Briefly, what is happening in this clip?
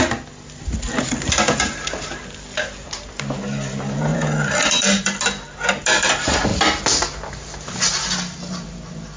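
British shorthair kitten playing rough with a feather wand toy: irregular scrabbling, scratching and thumps of paws and claws on a cardboard box and floor, with rustles and clatter.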